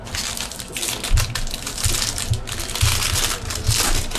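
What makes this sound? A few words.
foil wrapper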